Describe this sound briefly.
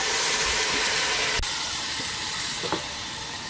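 Wet ground coconut masala paste (coconut, shallots, spices) sizzling as it is poured into a hot steel pot: a sudden loud hiss that slowly dies down. A few sharp clinks come as the steel mixer jar is emptied.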